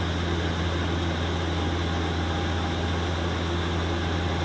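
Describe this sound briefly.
Cabin sound of a De Havilland Canada Dash 8 Q400 turboprop in flight, heard from a window seat beside the propeller: the six-bladed propellers' steady low drone and hum over a constant rush of engine and airflow noise.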